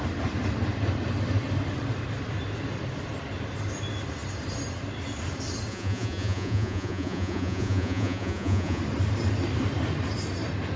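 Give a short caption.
Double-stack container cars of a freight train rolling past: a steady rumble of steel wheels on rail, with short high wheel squeals now and then.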